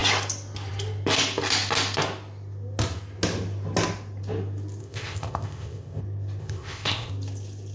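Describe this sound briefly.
Kitchen knife scraping chopped onion and scallion off a plastic cutting board into a stainless steel bowl.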